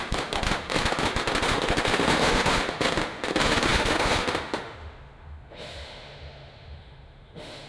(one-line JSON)
{"title": "Shuidui St., Tamsui Dist. - Temple fair", "date": "2017-03-23 14:46:00", "description": "temple fair, Fireworks and firecrackers", "latitude": "25.18", "longitude": "121.44", "altitude": "45", "timezone": "Asia/Taipei"}